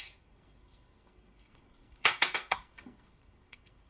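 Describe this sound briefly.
Screwdriver taking out the small screws that hold a metal mounting bracket on a hard drive: scattered light ticks of the bit in the screw heads.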